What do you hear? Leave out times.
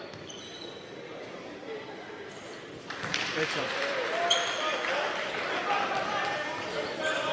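Game sounds of an indoor basketball game: a basketball bouncing on the hardwood court, sneakers squeaking, and voices from the players and the crowd echoing in the gym.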